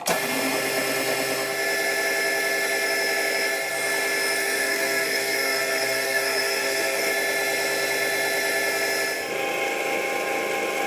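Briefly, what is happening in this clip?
Metal lathe running, its motor and gears giving a steady whine with several fixed tones while it turns a small metal part.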